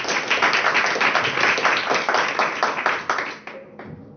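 Audience applauding, the clapping dying away about three and a half seconds in.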